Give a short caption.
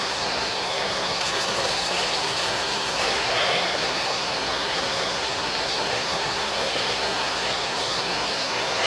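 Steady background noise of an enclosed garage.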